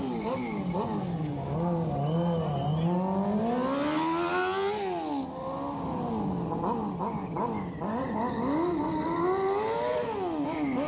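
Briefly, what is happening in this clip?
Sport motorcycle engine revved hard up and down over and over during stunt riding, with a couple of short bursts of tyre noise as the rear wheel slides.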